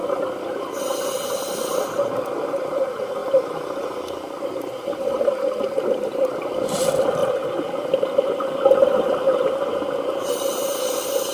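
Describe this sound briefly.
Scuba diver's regulator breathing, heard muffled from inside an underwater camera housing.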